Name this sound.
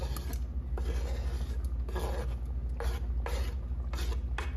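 knife chopping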